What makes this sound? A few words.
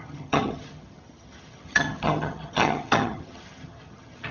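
hand tools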